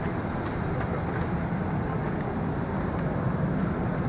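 Steady rushing noise inside a parked airliner cabin during boarding, typical of the cabin ventilation air, with a few faint clicks.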